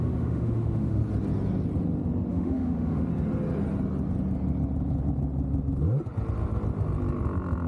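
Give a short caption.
Polaris 850 Assault snowmobile's two-stroke twin engine slowing down.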